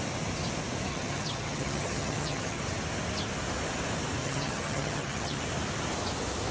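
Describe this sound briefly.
Steady rush of a waterfall and its stream pouring over rocks.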